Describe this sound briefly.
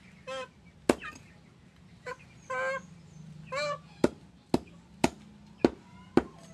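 A chicken squawking in repeated wavering calls, mixed with a large knife chopping through chicken parts on a wooden stump.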